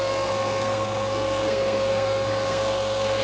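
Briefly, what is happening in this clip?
Vacuum cleaner running steadily, a high whine over its motor noise.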